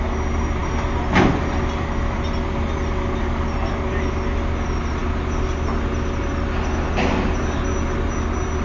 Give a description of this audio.
Workers are mounting a big crane with a gigantic Megamax mobile crane. After one minute, there's a big problem and the boss is shouting on the other workers.